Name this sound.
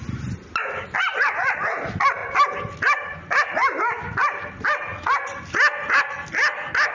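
dog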